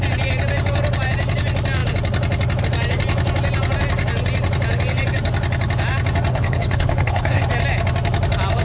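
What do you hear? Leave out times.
A motorboat engine runs steadily as a low drone.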